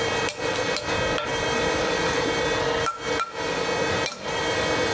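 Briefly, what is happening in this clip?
Hand hammer striking metal during cylinder-head repair: about a dozen sharp blows at an irregular pace.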